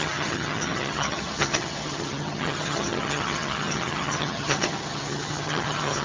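Automatic hardcover book case-making machine running: a steady mechanical hum with sharp clacks at irregular intervals, a few times over the span.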